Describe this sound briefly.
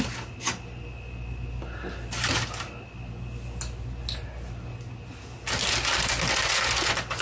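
Intermittent kitchen handling sounds: several short bursts of crinkling and scraping, with quiet gaps between, over a steady low hum.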